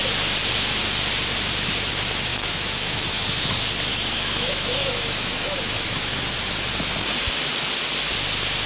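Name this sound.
hiss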